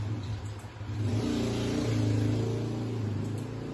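Soundtrack of a movie clip played through small desktop speakers: a low, steady rumble with a hum that grows louder about a second in.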